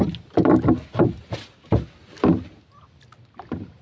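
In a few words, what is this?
boat hull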